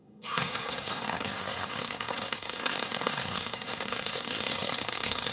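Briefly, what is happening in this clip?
Electric arc welding: a steady crackling arc joining a steel axle tube, sleeved tube-in-tube.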